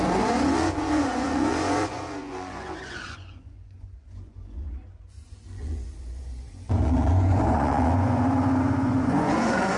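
Drag-race V8 engines at a strip. A car revs hard from the start, its pitch swinging up and down, and then dies away. Later a V8 is held at steady high revs on the line and starts to climb in pitch near the end as the car launches.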